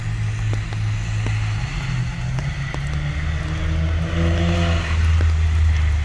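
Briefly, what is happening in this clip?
Holden VX Commodore's engine accelerating through the wet hillclimb course.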